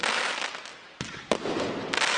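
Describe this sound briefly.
Aerial fireworks display.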